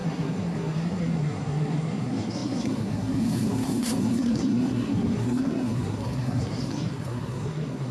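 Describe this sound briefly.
Low engine drone whose pitch shifts slightly, with short bird chirps now and then.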